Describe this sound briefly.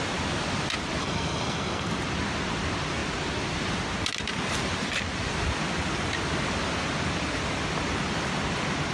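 Steady rush of water from the dam outflow.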